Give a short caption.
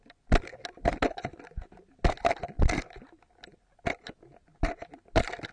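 Fish striking an underwater camera and its bait, heard through the camera housing as sharp knocks and cracks.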